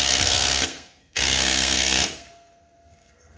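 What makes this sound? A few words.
impact driver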